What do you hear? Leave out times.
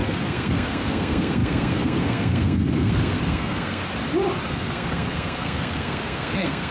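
Steady rain falling during a thunderstorm, with low thunder rumbling.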